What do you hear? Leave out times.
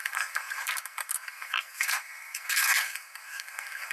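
A small spanner and hex key working the bolts on the metal housing of an aircraft fluidic transducer: irregular metallic clicks, taps and scrapes as the tools seat on the bolts and turn.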